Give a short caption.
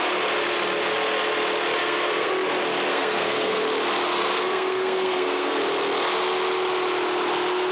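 Electric jigsaw running steadily as its blade saws through the top of a plastic drum to cut the lid off.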